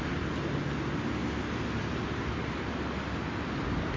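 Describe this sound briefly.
Steady rush and low rumble of gusty storm wind, with the distant jet noise of an airliner on final approach mixed in.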